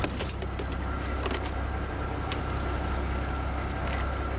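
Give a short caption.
Fishing boat's engine running steadily with a low drone, with a few light clicks over it.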